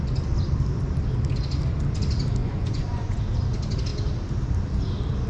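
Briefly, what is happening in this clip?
Kitten chewing and lip-smacking on wet cat food, a scatter of small wet clicks over a steady low rumble.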